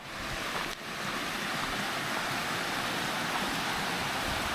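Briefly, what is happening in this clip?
River water rushing over the rock of the Rere Rockslide.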